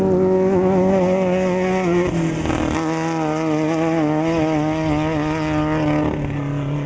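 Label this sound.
race vehicle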